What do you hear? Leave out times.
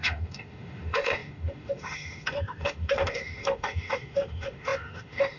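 Screwdriver turning a screw into the plastic housing of an electric dry iron: a run of light, irregular clicks and ticks as the screw is driven and tightened.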